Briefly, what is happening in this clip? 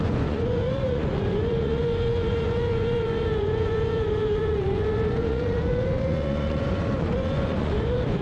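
Micro sprint car's 600cc motorcycle engine at race speed, heard on board over wind and dirt noise.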